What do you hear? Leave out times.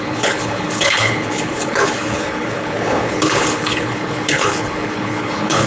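Metal ladle clinking and scraping against a stainless steel pot as soup is stirred, in irregular clinks throughout. A steady low hum runs underneath.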